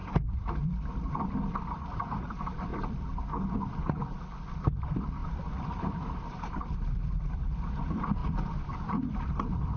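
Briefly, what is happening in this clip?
Steady wind rumble on the microphone mixed with water rushing along the hull of an outrigger canoe under paddle.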